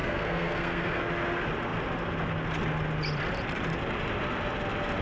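Suzuki Swift GTI rally car's engine heard from inside the cabin, running at steady revs over road and tyre noise. The revs drop slightly a little under two seconds in, and after about three and a half seconds the engine note fades under the road noise as the car eases off.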